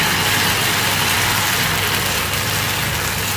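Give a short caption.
Semolina and wheat-flour vegetable batter sizzling on a hot oiled nonstick tawa as it is ladled on and spread.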